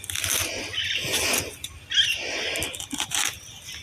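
Machete blade working and scraping into the fibrous base of a traveler's tree to split off an offshoot: a series of soft scrapes and scuffs, with one sharp click about three seconds in.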